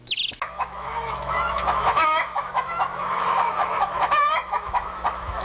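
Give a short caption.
Farmyard animal sounds.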